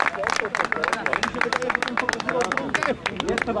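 Scattered hand clapping from a small group of spectators applauding a goal, irregular and several claps a second, with faint voices behind it.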